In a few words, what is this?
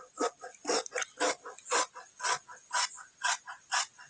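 scissors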